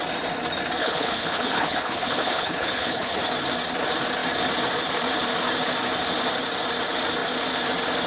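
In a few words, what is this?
lathe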